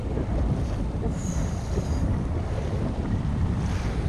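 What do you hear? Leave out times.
Wind buffeting the microphone, a steady low rumble, over the wash of choppy open sea.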